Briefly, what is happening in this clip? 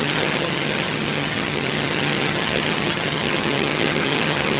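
UltraOxibar thermal lance (oxygen burning bar) burning as it cuts open the slag tap hole of a copper smelting furnace. It makes a steady, loud hiss.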